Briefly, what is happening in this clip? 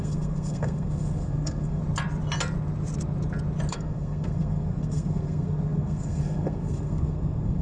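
An engine running steadily with an even hum, overlaid by scattered sharp metallic clinks of a wrench working the scraper bar adjustment on a disc harrow.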